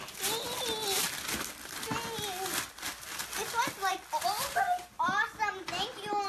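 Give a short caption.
Wrapping paper being torn and crinkled off a boxed present.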